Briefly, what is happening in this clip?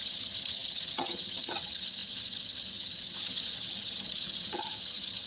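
Dosa batter and oil sizzling on a hot flat griddle (tawa), a steady hiss with scattered clicks and scrapes of the spatula on the pan.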